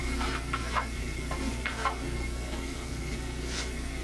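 A watercolor pencil scratching on wet watercolor paper in a few short, faint strokes, over a steady low hum, hiss and a thin high whine.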